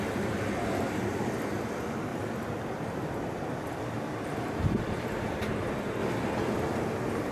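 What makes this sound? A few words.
room tone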